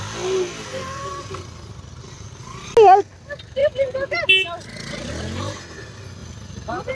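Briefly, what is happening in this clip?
Motorcycle engine running under the voices of several people talking.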